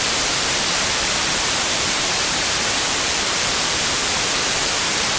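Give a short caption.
Static hiss from an RTL-SDR dongle's demodulated receiver audio, with no station programme coming through.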